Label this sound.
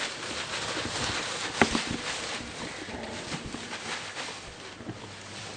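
paper rustling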